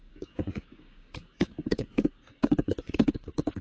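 Typing on a computer keyboard: an irregular run of keystrokes with a couple of short pauses.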